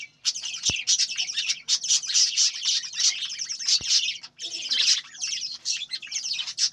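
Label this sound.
budgerigar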